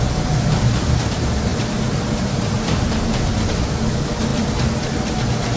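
Steady hiss with a low hum: the room tone of a quiet, darkened house picked up by a camera's microphone.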